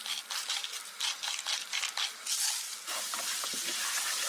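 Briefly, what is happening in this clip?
Bulgur frying in oil and butter in a nonstick pan, stirred with a wooden spoon.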